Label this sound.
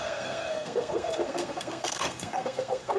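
rooster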